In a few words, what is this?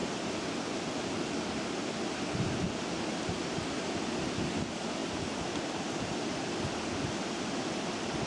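flowing water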